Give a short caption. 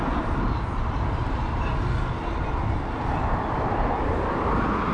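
Steady rumble of road and traffic noise heard from a bicycle moving along a busy street, with wind rumbling on the microphone.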